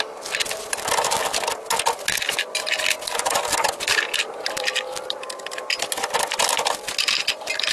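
Rapid, irregular metallic clicking and rattling from jacks being worked to lift the transmission off its mount.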